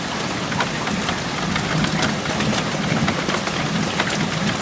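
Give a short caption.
Thunderstorm: steady rain hissing and pattering.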